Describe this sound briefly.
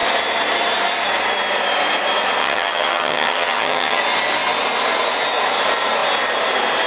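Electric rotary polisher with a foam pad running steadily against car paint, a high motor whine that wavers slightly in pitch as the pad is worked over the panel. This is the cut-and-polish stage of a scratch repair, bringing the touched-up area to a fine finish.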